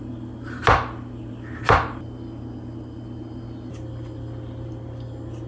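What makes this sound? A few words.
knife chopping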